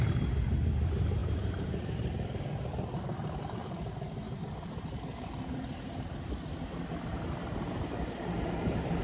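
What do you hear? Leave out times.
Class 37 diesel locomotive with an English Electric V12 engine approaching and passing close beneath.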